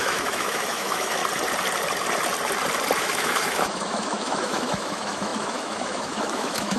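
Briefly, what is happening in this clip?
Shallow hot-spring stream trickling and flowing steadily.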